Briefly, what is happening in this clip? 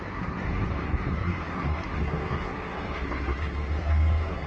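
Heavy utility bucket trucks' diesel engines idling steadily.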